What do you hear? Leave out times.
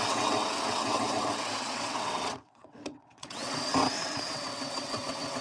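Handheld electric mixer beating cream that has split into butter and buttermilk in a steel bowl.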